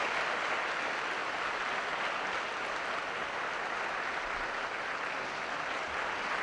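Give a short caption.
Concert audience applauding. A short hush.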